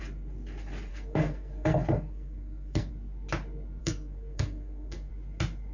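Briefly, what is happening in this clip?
Spatula scraping banana bread batter out of a plastic mixing bowl and spreading it in a foil baking tray: irregular scrapes and soft knocks.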